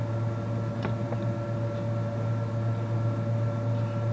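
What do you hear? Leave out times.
Steady low mains hum from a large toroidal transformer feeding a bench power supply kit that is driving a lamp load.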